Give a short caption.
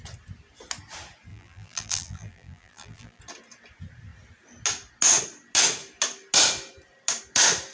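Hammer blows, metal on metal, banging on a motorcycle's steering head bearing cup to drive it out of the frame's head tube.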